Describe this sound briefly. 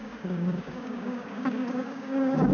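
A mass of honeybees buzzing at a hive, close to the microphone.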